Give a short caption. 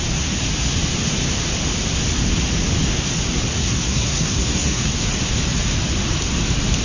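Heavy pre-monsoon rain falling steadily on leaves, grass and wet paving, a dense even hiss with a deep low rumble underneath.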